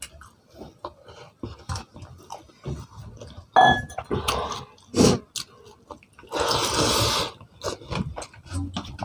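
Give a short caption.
Close-up eating sounds of a person eating watered rice and omelette by hand: soft scattered chewing and mouth clicks.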